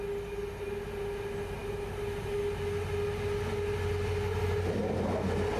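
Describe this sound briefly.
Class 66 diesel locomotive's two-stroke EMD V12 engine drones steadily as it approaches, louder as it nears.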